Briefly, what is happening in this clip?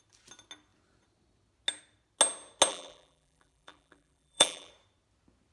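Hand tools and metal parts clicking and clinking on the bottom end of a Ford 5.0 V8 as its connecting rod caps are taken off.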